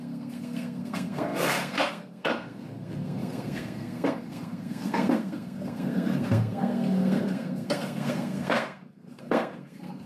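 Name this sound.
hand saw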